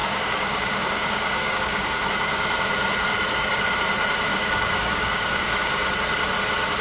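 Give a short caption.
Mercedes-Benz M272 V6 engine idling steadily, heard from underneath near the crankshaft pulley and accessory belt, with a thin steady high whine running through it.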